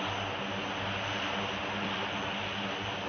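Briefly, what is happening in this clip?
Lockheed C-130 Hercules four-engine turboprop transports taxiing in a line, engines and propellers running with a steady low drone under a high whine.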